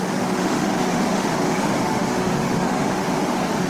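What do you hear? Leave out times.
Ocean surf breaking on a rocky beach.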